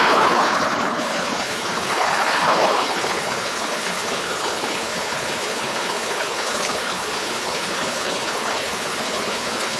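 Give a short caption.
Farm tractor engine running steadily while it pulls a rotary harrow through a flooded rice paddy. A few brief swells of rushing noise rise and fall over the drone.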